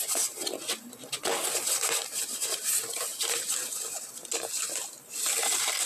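A stack of thin translucent paper journaling cards being fanned and shuffled by hand: crisp rustling and flicking of the sheets, with sharper taps about one, one and a half, and four seconds in.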